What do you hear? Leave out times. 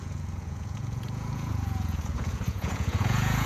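A motor vehicle going past.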